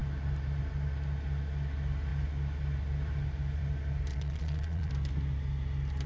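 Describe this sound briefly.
Steady low drone of a vehicle's engine and road noise heard from inside the cab while driving, with a few faint ticks and rattles.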